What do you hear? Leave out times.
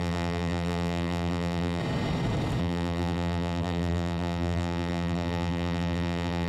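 Corporate jet's Honeywell TFE731 turbofan engines at high power during the takeoff roll, heard from inside the cabin: a steady loud rumble with a constant high turbine whine.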